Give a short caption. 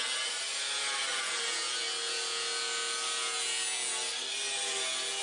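Abrasive cutoff wheel on a grinder cutting through the rusty sheet steel of a 1950 Ford's lower rear body panel. A steady loud grinding with a motor whine that wavers in pitch as the wheel bites into the metal.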